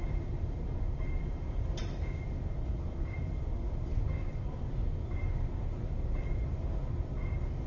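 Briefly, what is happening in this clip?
MTR Tuen Ma line IKK electric train pulling out of the station.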